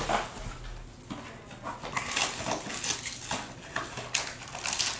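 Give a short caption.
Crinkling and rustling of foil card packs and plastic shrink-wrap as sealed Topps Tier One boxes are opened and the packs pulled out, with irregular sharp crackles and light knocks of boxes and packs set down on a table.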